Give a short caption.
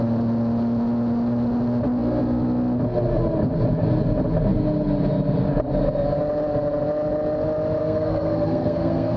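Modified BMW S54 straight-six of a 1994 Super Touring race car, heard from inside the cabin under racing load. Its pitch falls and rises several times as the car slows for corners and accelerates out again.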